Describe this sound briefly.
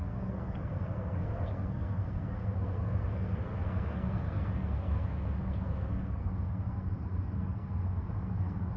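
Outdoor ambience: a steady low hum with faint, scattered chirps above it.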